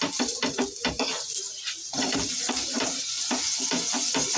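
Oil sizzling under a gobi paratha on a hot tawa as it is oiled and pressed down, with many quick, irregular clicks and scrapes of a utensil against the paratha and pan.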